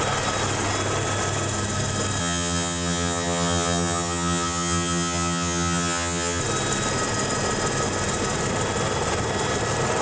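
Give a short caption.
Eurocopter AS350 helicopter with its Turbomeca Arriel turboshaft engine and rotor running steadily, heard from inside the cabin: a loud low drone under a steady high whine.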